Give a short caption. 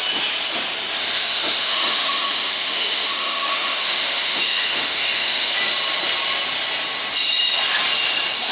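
Container wagons of a departing freight train rolling past with a high-pitched wheel squeal made of several shrill tones.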